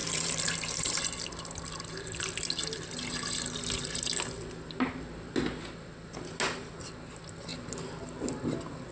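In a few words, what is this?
pouring water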